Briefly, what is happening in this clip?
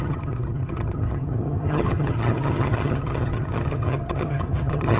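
Hydraulic excavator's diesel engine running continuously, heard from inside the operator's cab, its note wavering as the boom and bucket are worked.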